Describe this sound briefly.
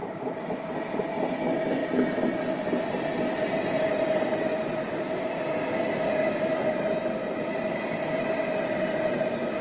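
SBB InterCity push-pull train running past the platform, driving trailer leading and an Re 460 electric locomotive pushing at the rear.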